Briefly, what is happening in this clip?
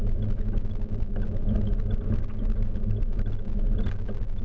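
Steady low rumble of wind and road vibration picked up by a handlebar-mounted camera on a bicycle rolling over stone paving, with a few light rattling clicks.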